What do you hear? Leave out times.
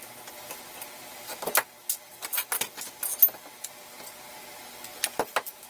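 Small sharp clicks and taps of a screwdriver with a T10 security Torx bit and tiny steel screws being worked out of the plastic housing of a Milwaukee M18 Fuel impact driver.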